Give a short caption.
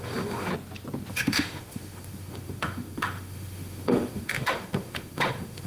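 A squeegee and fingers rubbing and scraping over wet Xpel Stealth paint protection film as it is pressed onto a car's front bumper.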